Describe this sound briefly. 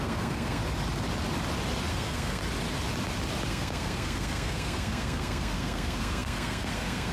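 Steady street ambience while walking: an even hiss with a low rumble underneath.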